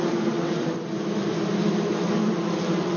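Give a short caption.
Honeybees buzzing with a steady, low wing hum.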